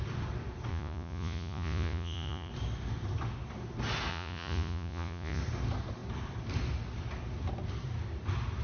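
Gym exercise machines running: a steady low rumble with irregular thumps and knocks, and a short high beep about two seconds in.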